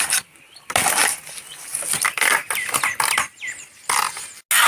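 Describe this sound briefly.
A large knife chopping and splitting a palm's soft fibrous stem: a series of short, separate cutting and tearing strokes with gaps between them.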